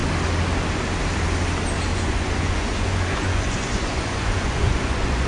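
Steady low rumble of distant road traffic, with no clear bird call standing out.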